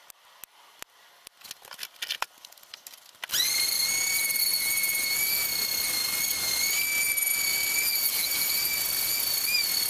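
A run of light clicks and taps, then a Ryobi random orbital sander switched on about three seconds in, running steadily with a high whine as it sands a wood board.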